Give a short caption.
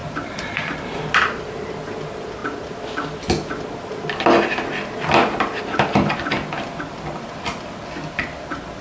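Light plastic clicks and taps from the parts of a plastic litter picker's jaw and handle being handled and fitted together on a tabletop.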